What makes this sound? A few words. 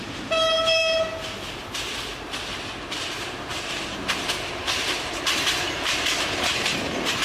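train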